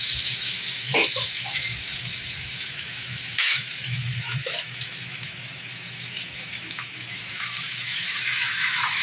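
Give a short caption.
Garlic and onion sizzling in melted butter in a pan.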